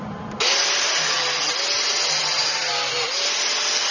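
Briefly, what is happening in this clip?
Scattered knocks and clatter of tools being handled over a steady low hum.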